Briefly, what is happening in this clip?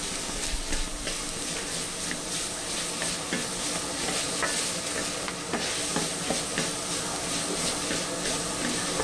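Food sizzling on a hot flat-top griddle as metal spatulas scrape and tap across the plate in frequent sharp clicks.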